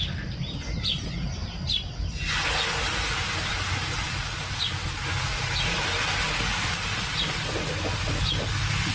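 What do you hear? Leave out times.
Small birds chirping, short repeated chirps over a low steady hum.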